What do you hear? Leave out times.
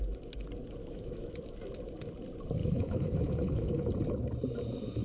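Underwater sound through a camera's waterproof housing: a steady muffled drone.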